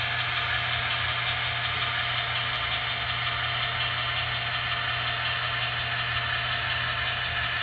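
Zimo sound decoder in a Roco model DSB MY diesel locomotive playing a steady diesel engine sound through its small loudspeaker while the model moves slowly along the track.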